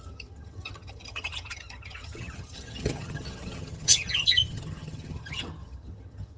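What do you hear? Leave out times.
Budgerigars chirping in short, scattered calls.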